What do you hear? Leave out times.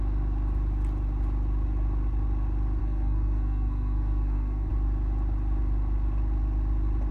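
Ford Focus RS Mk3's turbocharged 2.3-litre four-cylinder idling steadily through its twin exhaust tips.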